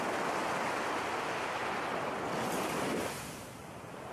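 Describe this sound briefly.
Ocean surf: waves washing in and drawing back in slow swells.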